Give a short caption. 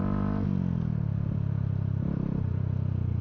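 Yamaha MT-125's single-cylinder four-stroke engine heard from on board, running hard under load. Its pitch climbs and drops several times as the revs rise and fall.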